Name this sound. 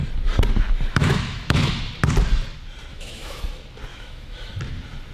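basketball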